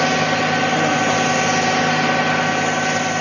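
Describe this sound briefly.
Concrete mixer truck's diesel engine running steadily while it discharges concrete down its chute, with a steady whine over the engine.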